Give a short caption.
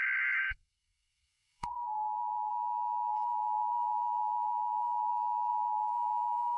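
Emergency Alert System broadcast tones.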